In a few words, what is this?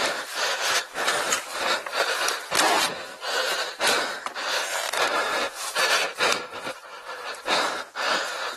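breathing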